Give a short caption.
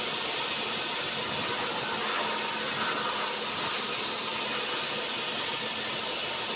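Large vertical band saw running and cutting lengthwise through a pine log, a loud steady hiss.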